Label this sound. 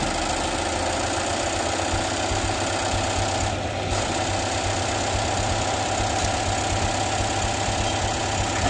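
engine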